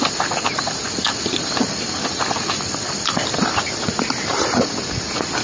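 A person eating by hand, chewing smoked pork and rice with soft mouth noises and a few sharp lip-smack clicks, over a steady high hum of insects.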